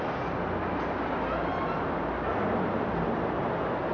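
Steady background noise with a low hum under it, even in level throughout.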